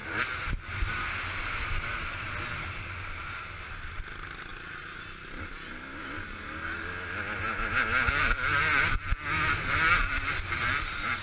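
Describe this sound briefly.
KTM 200 EXC two-stroke single-cylinder engine revving up and dropping off again and again as the dirt bike is ridden hard around the track, heard from on board the bike.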